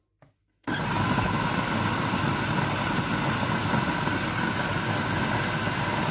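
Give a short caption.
Electric food processor grinding bread into breadcrumbs.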